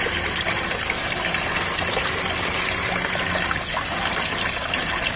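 Water trickling and dripping steadily from a homemade tiered fountain into its basin.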